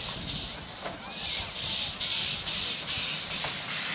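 Small narrow-gauge steam locomotive moving off: a steady hiss of steam, then from about a second in rhythmic exhaust chuffs, a little under three a second, over a low running rumble.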